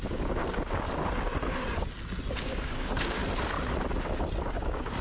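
Wind buffeting the microphone of a camera on a mountain bike riding fast down a dirt trail, with a steady heavy rumble and scattered clicks and knocks from the tyres and the bike.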